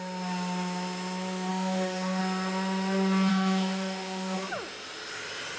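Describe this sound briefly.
Random orbital sander running steadily with an even hum as it sands a GRP panel's gelcoat with a P800 disc.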